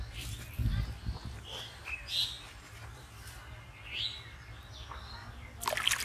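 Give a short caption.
Small birds chirping in short calls throughout.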